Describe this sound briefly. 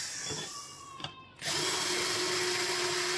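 Cordless drill with a small abrasive attachment grinding the cast-iron body and handle of a Darex No. 8 cabinet scraper plane to strip rust and old finish.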